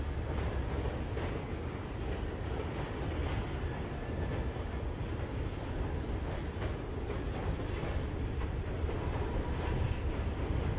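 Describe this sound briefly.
Empty flatcars of a slow freight train rolling across a bridge: a steady rumble and clatter of steel wheels on the rails.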